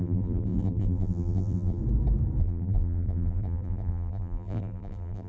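Steady low road-and-engine rumble inside a moving car's cabin. Through the middle of it comes a faint, regular ticking about three times a second, typical of a turn-signal indicator.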